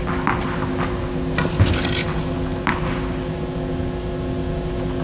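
A few short, sharp knocks of a tennis ball bouncing on an indoor hard court, roughly a second apart, as the next serve is readied, over a steady low hum.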